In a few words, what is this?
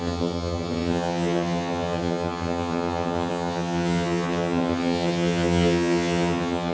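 ocean waves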